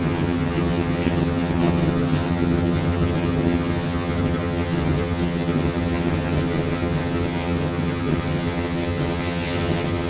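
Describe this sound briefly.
Steady engine and tyre noise of a Mitsubishi Fuso Fighter truck driving on a wet road, heard inside the cab. A low drone runs underneath throughout.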